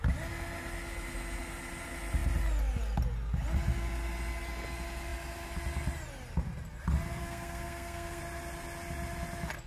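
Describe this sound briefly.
Clicks and knocks of tools and parts being handled.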